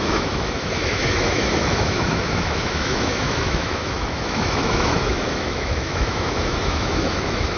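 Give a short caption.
Small waves washing in and out over a sandy shore, rising and falling slowly, with wind rumbling on the microphone.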